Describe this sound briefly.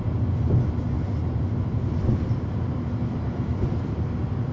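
Inside a 2010 NABI 40-SFW transit bus under way: the Cummins ISL9 diesel engine running steadily with a low rumble of engine and road noise, through its ZF Ecomat six-speed automatic transmission. Scattered clicks and knocks of body rattle come through.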